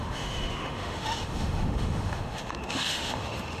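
Low rumbling wind and handling noise on a moving camera's microphone, with a few light knocks and a brief rustle about three seconds in.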